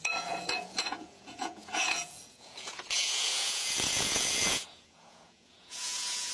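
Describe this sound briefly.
Workshop handwork on a small homemade fan.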